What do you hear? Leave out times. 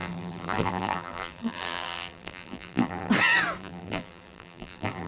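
A dog growling in play as it spars with a cat, in short irregular bursts.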